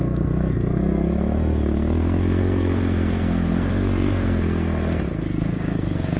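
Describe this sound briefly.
250 cc enduro motorcycle engine running under load while being ridden over snow.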